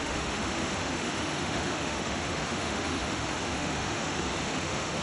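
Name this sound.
waterfall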